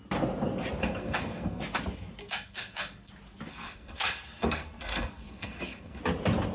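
A run of irregular clicks and knocks over a low background rumble.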